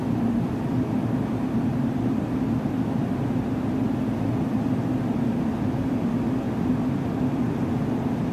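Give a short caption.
Seoul Line 1 Korail electric train standing at the platform with its doors open, its onboard equipment giving a steady low hum.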